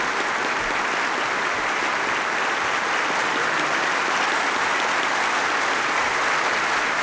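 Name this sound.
applause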